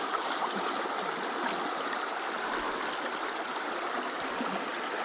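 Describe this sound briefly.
Shallow creek water running over rocks in a steady, even babble.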